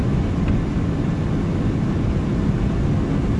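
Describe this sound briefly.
Inside a JR West 113 series electric train: the steady rumble of wheels and running gear on the rails as it pulls into a station.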